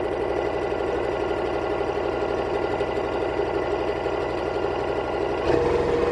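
Janome Continental M7 sewing machine stitching a straight seam at high speed, a steady fast needle rhythm. Near the end it grows louder and its note changes, then it stops.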